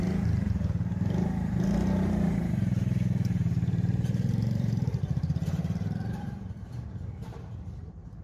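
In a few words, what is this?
vehicle engine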